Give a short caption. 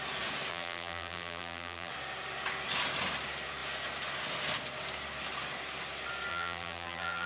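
Excavator engine running steadily while a backup alarm sounds short repeating beeps in several spells. There are bursts of crashing and cracking from demolition debris being moved at intervals.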